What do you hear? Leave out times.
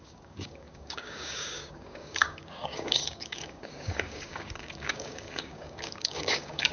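Close-miked chewing and mouth sounds of a person eating, with irregular wet smacks and clicks.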